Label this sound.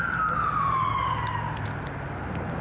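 siren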